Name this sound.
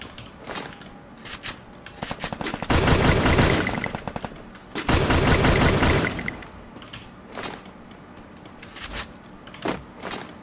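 gunfire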